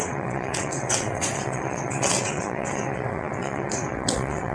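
Scissors cutting into the tape and bubble wrap around a package: faint scattered snips and crinkles of plastic.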